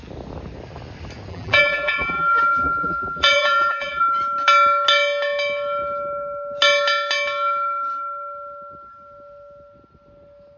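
A large metal bell struck about five times at uneven intervals. Its clear ringing tones hang on after each strike and die away slowly over the last few seconds. Wind rumble on the microphone comes before the first strike.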